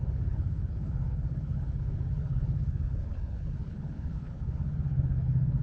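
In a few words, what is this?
road traffic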